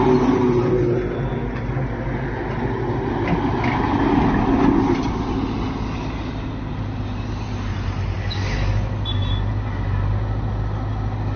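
Heavy trucks driving past close by, one after another, their diesel engines swelling and fading as they go by, over a steady low engine hum.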